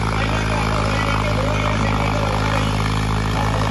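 Diesel tractor engine running steadily, with faint voices in the background.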